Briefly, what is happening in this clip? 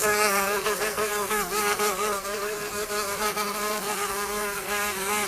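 Fly buzzing, a steady wavering drone with many overtones.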